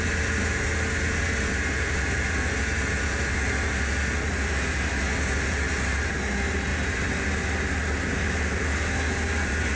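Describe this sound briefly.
1989 Yamaha Phazer snowmobile's 485 cc two-stroke twin running steadily at half throttle as the sled cruises over snow, with a strong low rumble and no big changes in revs.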